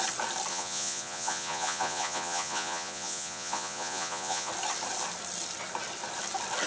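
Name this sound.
frying food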